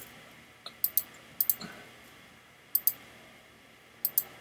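Four faint computer mouse clicks, each a quick double tick of press and release, spread about a second apart.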